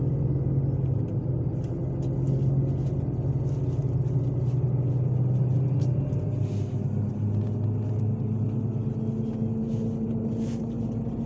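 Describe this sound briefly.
MAZ 103 city bus heard from inside the passenger cabin while driving: a steady engine and drivetrain drone with road noise and light clicks.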